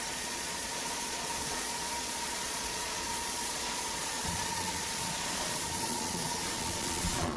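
Carpet-cleaning extraction wand (a Sapphire wand) pulled across carpet: a steady rushing hiss of suction air and water through the wand and hose, with a steady whine under it. Both cut off abruptly near the end.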